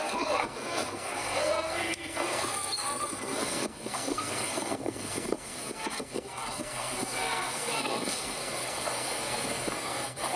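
Subway train at a station platform, its rail noise and wheel squeal steady and loud, with people's voices mixed in and a brief high squeal about three seconds in.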